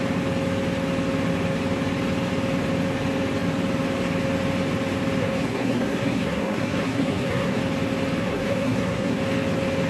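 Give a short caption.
Gas-fired glassblowing furnaces and their burner blowers running steadily.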